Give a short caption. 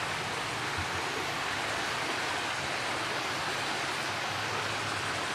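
Steady rush of flowing river water, an even hiss that holds at one level throughout.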